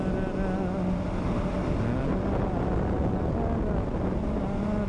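Bajaj Dominar's single-cylinder engine running at a steady cruising speed, with heavy wind rush over the microphone.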